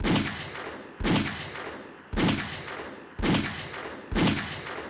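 Five 9mm pistol shots from a short-barrelled pocket pistol, about a second apart, each ringing out and fading before the next.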